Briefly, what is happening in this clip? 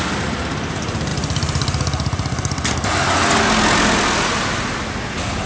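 Diesel farm tractors pulling loaded trailers drive past one after another, their engines running with a steady low hum and tyre noise on the road.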